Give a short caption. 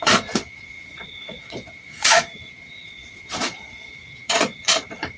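Steel internal parts of a 4L60E automatic transmission clinking and knocking as they are handled and set down during teardown.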